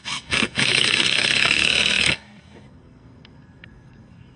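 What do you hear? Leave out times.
A handheld power tool worked in four short trigger blips.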